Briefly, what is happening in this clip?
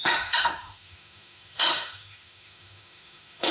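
A steel ladle knocking against a metal kadhai as gulab jamun are turned in frying oil.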